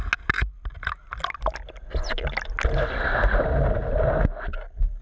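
Pool water splashing and gurgling around a GoPro action camera in its waterproof housing as it breaks the surface and goes under, with many sharp crackles and knocks of water on the housing, then a steadier bubbling hiss about two and a half seconds in.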